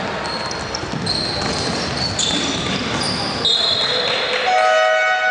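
Indoor basketball game in a gymnasium: a steady din of spectators' voices, with the ball bouncing and players moving on the hardwood. Short high-pitched squeaks or whistle tones cut through now and then, a strong shrill tone comes about two-thirds through, and a held horn-like tone sounds near the end.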